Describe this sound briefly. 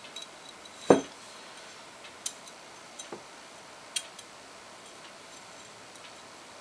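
Light, irregular metallic clicks and ticks as a thin steel oil-ring rail is spiralled by hand into the oil-ring groove of a Wiseco forged aluminium piston.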